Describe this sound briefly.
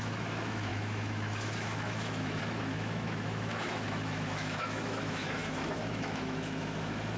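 Doosan DX55W wheeled mini excavator's diesel engine running steadily under load, with its bucket scraping and knocking through broken bricks and rubble in irregular clatters.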